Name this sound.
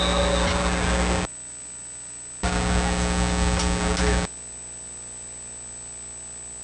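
mains hum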